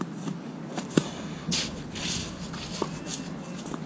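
Tennis ball struck by rackets and bouncing during a rally on a clay court: a few sharp pops, the loudest about a second in, with shoes scuffing and sliding on the gritty clay between shots.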